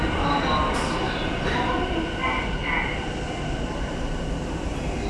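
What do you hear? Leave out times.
Tokyo Metro 7000 series subway train standing at an underground platform.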